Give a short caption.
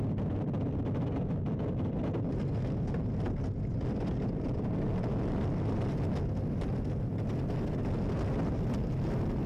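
A bobsleigh running down an ice track, heard from inside the sled: a loud, steady rumble of the steel runners on the ice, with rattling and knocks of the sled body.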